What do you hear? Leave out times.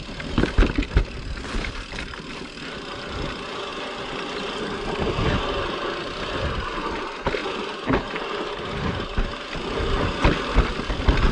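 Mountain bike riding over a dirt trail: steady wind rumble on the microphone with tyre noise and scattered knocks and rattles from the bike over bumps.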